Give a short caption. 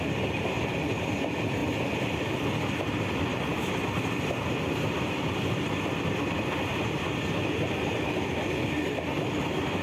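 Long freight train of BCNAHSM1 covered box wagons rolling steadily past: a loud, continuous rumble of steel wheels on rail, with a steady hum and a higher ringing tone.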